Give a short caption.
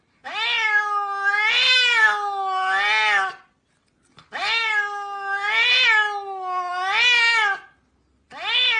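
A domestic cat meowing in four long, drawn-out calls, each wavering up and down in pitch, with short pauses between them.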